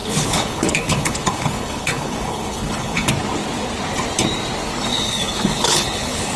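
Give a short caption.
Scattered small metal clicks, taps and clinks from hands handling a Mamod model steam traction engine: its tinplate canopy being fitted and the spring drive belt on the flywheel worked into place. The clicks come irregularly, now singly, now a few in quick succession.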